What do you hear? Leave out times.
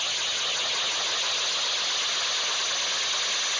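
Red Lantern Spinning Wheel firework burning as it spins and sprays sparks.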